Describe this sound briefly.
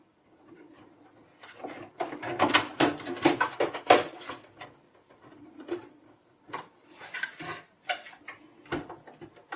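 Handling noise inside an open desktop PC case: scattered clicks, knocks and rustling as power cables are pushed aside and a graphics card is worked into its slot.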